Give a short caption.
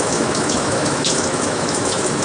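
Shower water running steadily into a bathtub, with scattered small splashes and drips.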